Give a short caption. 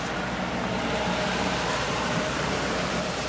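Batik Air Airbus A320 landing on a wet runway.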